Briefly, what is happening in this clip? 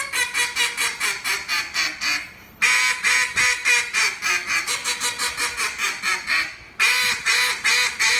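A Billy Starks wooden duck call blown in a calling routine. It gives runs of rapid quacks that step down in pitch, broken by short pauses for breath.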